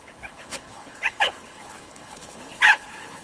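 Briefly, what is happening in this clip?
Herding dog barking at sheep in short, high yips that come in quick runs of several at a time.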